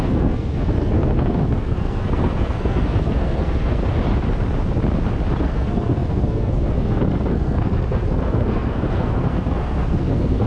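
Steady wind rumble buffeting the microphone of a 4x4 driving along the beach, with the noise of surf and the moving vehicle blended in.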